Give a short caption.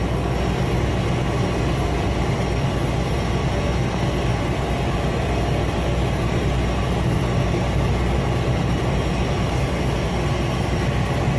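Cessna 208 Caravan's single Pratt & Whitney PT6A turboprop engine and propeller running steadily at taxi power, heard from inside the cockpit: a steady low drone with a thin high whine over it.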